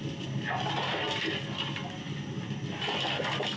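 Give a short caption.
Wooden spatula stirring pandan water with agar-agar in an aluminium wok: liquid sloshing and the spatula scraping the pan in irregular strokes.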